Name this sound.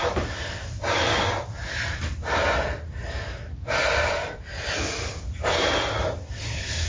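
breathing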